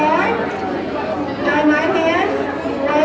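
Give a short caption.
Indistinct crowd chatter in a large hall, with several voices talking over one another.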